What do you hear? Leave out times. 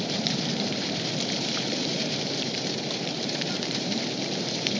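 Steady hiss with fine crackling running throughout, outdoor background noise with no distinct event standing out.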